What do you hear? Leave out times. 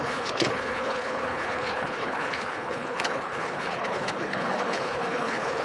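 Honeybees buzzing steadily around an open hive, with sharp clicks and knocks of a metal hive tool prying wooden frames apart.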